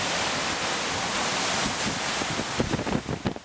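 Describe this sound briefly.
Hurricane storm-surge floodwater rushing past, a steady loud hiss.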